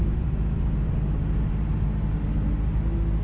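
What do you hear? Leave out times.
Fishing netter's diesel engine running steadily at low revs as the boat comes alongside the quay.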